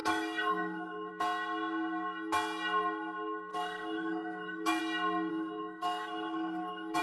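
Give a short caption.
The Sturmglocke, a 1100 kg church bell tuned to F-sharp (fis'), cast in 1957, swinging and ringing on its own.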